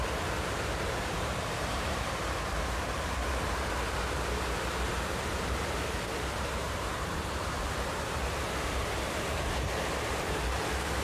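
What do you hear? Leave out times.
Heavy rain pouring down, a steady even hiss of a downpour.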